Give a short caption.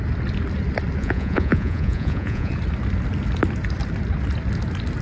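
Ducks dabbling on a pond: a handful of small, sharp water splashes and drips.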